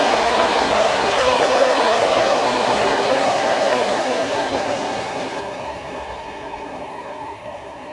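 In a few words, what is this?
train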